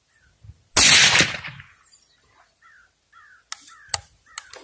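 A single shot from a suppressed .308 Winchester AR-10 rifle about a second in, ringing out and dying away over about half a second. A few faint short clicks follow near the end.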